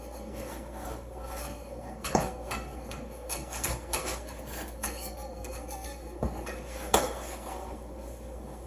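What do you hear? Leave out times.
Metal spatula scraping and tapping against a copper frying pan as an omelet is worked, in short irregular clinks spread through the whole stretch.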